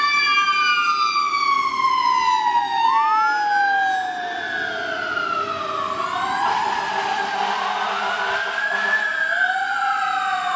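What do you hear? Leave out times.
Fire engine siren wailing.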